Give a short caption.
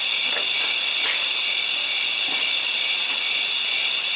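A steady high-pitched whine, as from electrical equipment, held evenly throughout, with a few faint clicks as a small metal engine model is handled.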